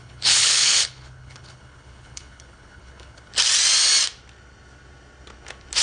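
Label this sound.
power drill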